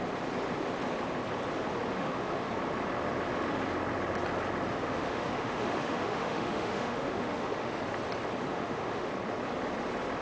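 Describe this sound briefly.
Venice water taxi motorboat under way: a steady engine drone mixed with water rushing past the hull.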